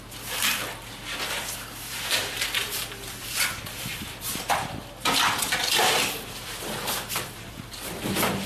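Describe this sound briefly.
Steel trowels scraping wet cement mortar from metal pans and flicking it onto a brick wall.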